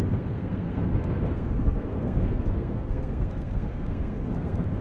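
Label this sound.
volcano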